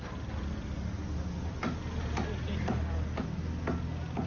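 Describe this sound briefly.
A knife or cleaver chopping on a cutting board: a few scattered knocks.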